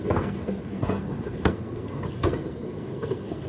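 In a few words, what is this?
steam locomotive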